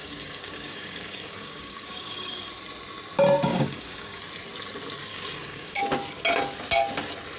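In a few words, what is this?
frying food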